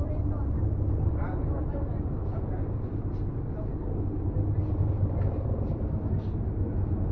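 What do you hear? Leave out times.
A river ferry's engine drones steadily on a vehicle crossing, with people's voices in the background.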